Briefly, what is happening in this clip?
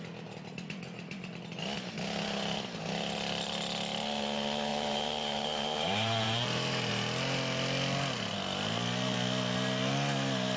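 Two-stroke chainsaw engine driving a chainsaw winch, running at high revs as it pulls a log, its pitch sagging and recovering again and again under the load.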